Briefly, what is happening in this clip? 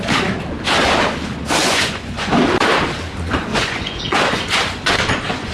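Shovel scraping into a pile of wet concrete mix and dropping shovelfuls onto a countertop form: a series of rough, irregular scrapes with a few sharp knocks.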